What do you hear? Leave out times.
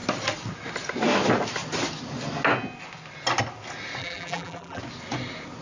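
Pneumatic brad nailer driving 1-inch brads into a wooden drawer box.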